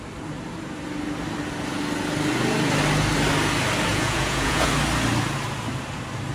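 LG top-load washing machine running after its start button is pressed: a hissing, whooshing machine noise with a low hum that swells over a couple of seconds, is loudest around the middle, then eases off.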